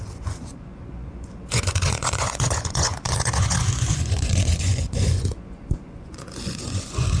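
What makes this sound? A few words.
microphone rubbing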